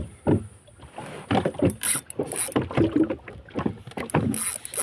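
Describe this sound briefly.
Irregular knocks and thuds from a small fishing boat and its rod gear as an angler works a rod against a hooked big tuna.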